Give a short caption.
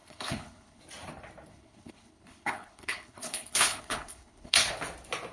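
Sticks of firewood knocking and clattering as they are set into a mud-built hearth, with scattered sharp knocks, several louder, and footsteps and shuffling between them.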